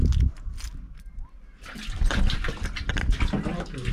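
A low thud at the very start, then short, irregular wet splashes and sloshes of water in a plastic bucket as hands work in it.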